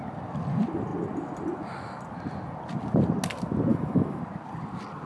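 A thrown egg striking a pole: one sharp crack about three seconds in, over faint background noise.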